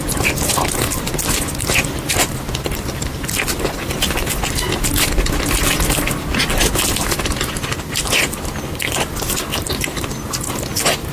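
Close-miked ASMR eating: a person chewing and biting food, a dense, irregular run of sharp mouth clicks and crunches.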